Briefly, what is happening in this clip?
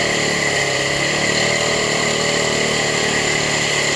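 Arctic Cat 700 ATV's single-cylinder engine running under load as it churns through a mud hole, steady with its pitch rising and falling gently as the throttle shifts.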